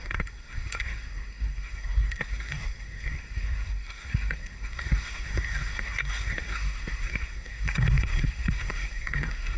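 Skis swishing and thudding through deep powder snow on a fast descent, with wind rumbling on the camera's microphone. A sharp click comes about five and a half seconds in, and a louder run of thumps around eight seconds.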